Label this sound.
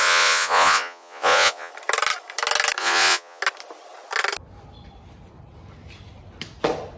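hammer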